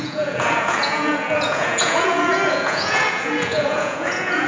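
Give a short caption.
A basketball bouncing on a hardwood gym floor during a game, with many short sharp impacts, over steady shouting and chatter from players and spectators, all echoing in a large gymnasium.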